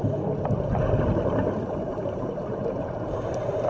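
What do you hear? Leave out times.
Muffled underwater noise heard through a dive camera's housing: a steady murky rumble.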